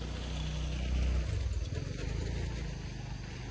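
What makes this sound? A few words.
vehicle engine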